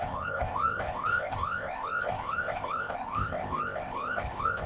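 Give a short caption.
Emergency siren sounding a fast yelp.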